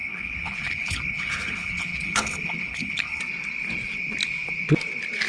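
Steady night chorus of crickets, with scattered small clicks and taps at the table and one sharp knock about four and a half seconds in.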